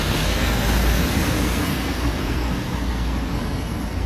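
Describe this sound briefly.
Street traffic: a steady hum of road vehicles.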